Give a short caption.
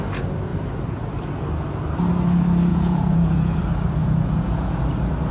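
Engine and road noise of a moving car, heard from inside.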